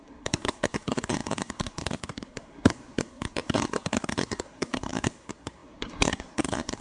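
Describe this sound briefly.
Aerial fireworks display.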